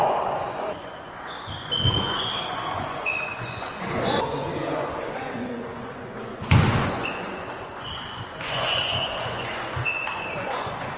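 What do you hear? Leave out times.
Table tennis ball clicking back and forth off bats and table during a rally, echoing in a large hall.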